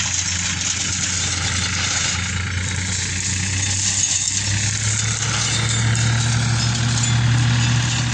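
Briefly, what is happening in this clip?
New Holland TT50B tractor's diesel engine running steadily while driving a flail mulcher that shreds vine prunings, growing gradually louder as the tractor comes closer.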